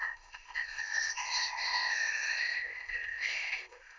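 A long, pitched call lasting about two and a half seconds, starting about one and a half seconds in and holding steady at one pitch. Shorter, scrappier sounds come before it.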